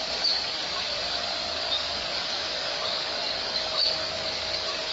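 Hummer bow on a flying wau puyoh kite, droning steadily with a held mid-pitched hum over a thin high whine; the hum firms up about a second in. Two faint ticks are heard, about half a second and four seconds in.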